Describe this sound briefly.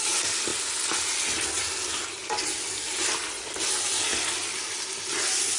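Marinated mutton searing in hot oil in a pressure cooker, sizzling steadily while being stirred, with occasional sharp clicks.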